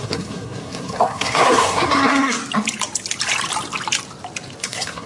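Water trickling and dripping, with many small clicks. A few short falling tones come in the middle.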